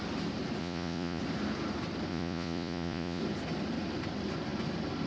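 A PAZ-32053 bus under way, with a steady rumble of engine and road noise heard from inside the cabin at the front.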